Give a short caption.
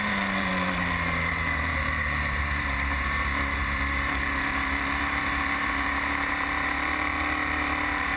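BMW R1200S boxer-twin engine running hard while the bike laps a circuit.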